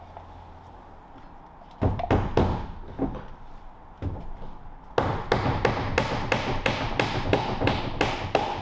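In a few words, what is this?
tapping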